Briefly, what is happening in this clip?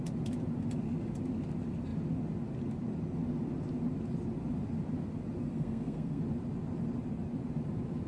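Steady cabin roar inside an Airbus A380 on descent, heard from a window seat over the wing: the rush of air and the drone of its four Rolls-Royce Trent 900 engines, deep and unbroken.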